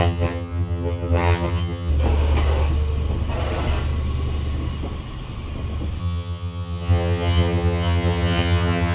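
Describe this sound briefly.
E001 'TRAIN SUITE Shikishima' cars rolling slowly past, with a steady low hum under intermittent spells of wheel clicks and rattles over the rails.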